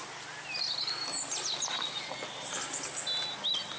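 Small birds chirping and singing faintly, a scatter of short high whistles and quick falling chirps over quiet outdoor background noise.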